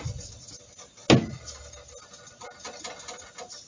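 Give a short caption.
Silicone spatula stirring and scraping beaten egg in a nonstick frying pan.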